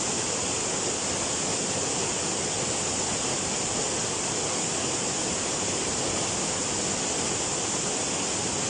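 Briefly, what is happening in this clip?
Steady rushing of a waterfall pouring over rocks, with the stream running close by.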